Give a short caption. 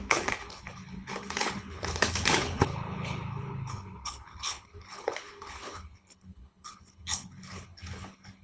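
Crunchy puffed snacks (Alamii chicken mushroom puffs) being bitten and chewed close to the microphone.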